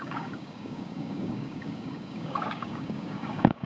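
Choppy sea water lapping and splashing against a sea kayak. Near the end, two sharp knocks about a quarter of a second apart, the first the louder.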